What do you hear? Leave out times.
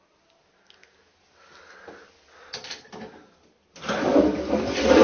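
A Dudley Tri-shell high-level cistern flushing into an Armitage Shanks Magnia pan.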